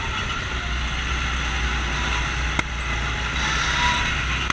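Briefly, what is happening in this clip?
Go-kart engines running steadily at speed on a track, a continuous small-engine drone.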